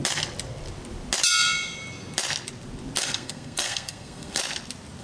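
CO2 gas-blowback airsoft Desert Eagle firing six shots, each a sharp pop, roughly one every three-quarters of a second. After the second shot, a short metallic ring: a BB striking metal downrange.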